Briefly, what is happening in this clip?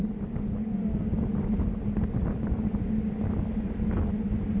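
Steady wind rushing over a bike-mounted camera's microphone, mixed with tyre and road noise from a road bicycle riding at racing speed in a pack, under a constant low hum.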